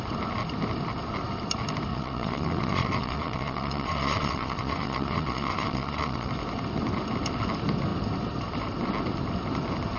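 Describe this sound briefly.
Steady low rumble of riding a bicycle with a handlebar-mounted GoPro Hero 2: road vibration and rolling noise through the mount.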